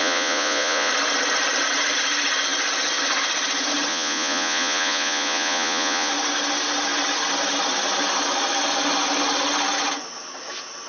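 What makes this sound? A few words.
wood lathe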